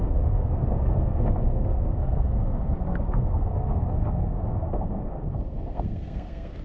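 A vehicle rolling slowly along a wet gravel road in rain, making a steady low rumble of tyres and engine with scattered sharp ticks.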